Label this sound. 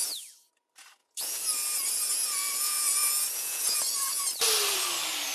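power tool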